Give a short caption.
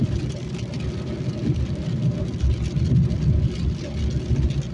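Steady low rumble of a car driving on a wet road, with engine and tyre noise heard from inside the cabin.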